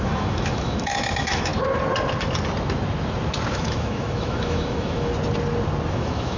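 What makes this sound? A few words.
metal parts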